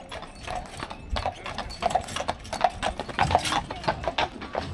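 Horse hooves clip-clopping on a paved road as a horse-drawn carriage passes close by: quick, irregular hoofbeats, several a second, loudest a few seconds in as the horses go past.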